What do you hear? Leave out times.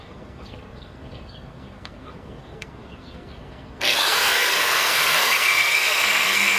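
Corded angle grinder cutting through the rusted steel exhaust pipe of a Ford flathead V8 engine.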